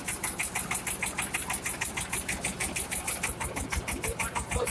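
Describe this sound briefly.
A pompong's (small wooden river boat's) engine running steadily under way, a rapid, even chugging pulse.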